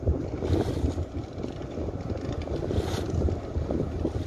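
Low, steady rumble of a boat's engine, with water splashing and wind buffeting the microphone. Brief hissy swells come about a second in and again just after three seconds.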